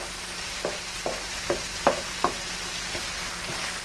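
Eggs sizzling on a non-stick electric griddle plate while a spatula chops and mixes them, tapping the plate about six times in the first two and a half seconds; the steady sizzle carries on after the tapping stops.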